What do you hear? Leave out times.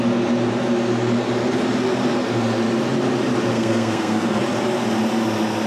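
Pulling tractor's engine running flat out under load as it drags a weight-transfer sled, holding a steady pitch.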